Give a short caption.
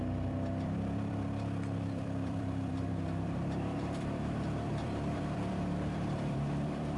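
Side-by-side UTV engine running under way.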